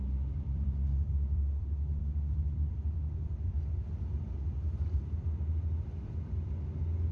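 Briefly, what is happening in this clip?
Hillman Super Minx's four-cylinder engine running at road speed, heard from inside the cabin with the windows down: a steady low rumble mixed with tyre and wind noise, rising and easing a little as the car drives on.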